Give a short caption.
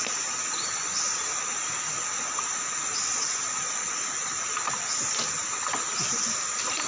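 Insect chorus.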